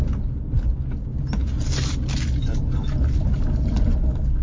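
Car being driven, heard from inside the cabin: a steady low rumble of road and engine noise, with a brief hiss a little over one and a half seconds in.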